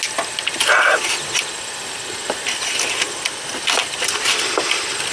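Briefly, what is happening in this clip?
Power Probe ECT2000 open/short locator's wireless probe beeping: one short beep.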